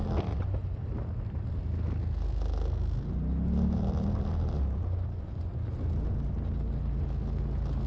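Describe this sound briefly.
Off-road vehicle engine running as it drives a sandy trail, its pitch rising and falling with the throttle, over a steady rush of wind and tyre noise.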